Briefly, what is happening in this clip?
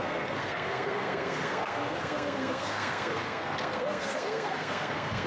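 Ice hockey game sounds: spectators chattering and calling out, with sticks, puck and skates clattering on the ice and boards.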